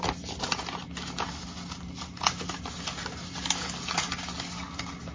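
Crinkling and rustling of a clear plastic zipper pouch in a cash binder as paper bills are handled and slid into it, a run of irregular small crackles and clicks.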